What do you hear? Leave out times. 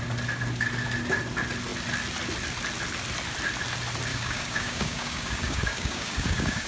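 Hail coming down hard: a dense, steady hiss of hailstones pelting the lawn, pavement and house.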